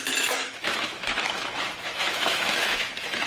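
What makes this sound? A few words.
paper bag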